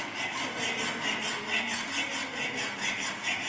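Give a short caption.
Hand hacksaw cutting a steel window-frame bar, with rapid, regular back-and-forth rasping strokes.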